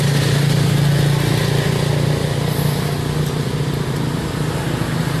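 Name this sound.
vehicle engine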